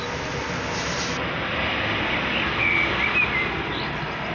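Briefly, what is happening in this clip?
A train passing.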